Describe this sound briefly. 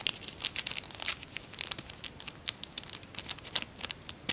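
Sheet of tissue foil origami paper crinkling and crackling as it is folded and creased by hand, in quick, irregular crackles.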